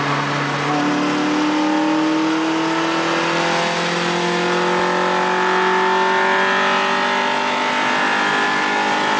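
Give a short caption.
Honda H22 four-cylinder engine pulling hard in fourth gear, heard from inside the car.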